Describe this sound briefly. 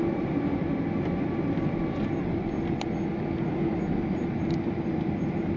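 Steady cabin noise of a Boeing 777-300 airliner in flight, heard from a window seat over the wing: an even rush of jet engine drone and airflow with a constant low hum.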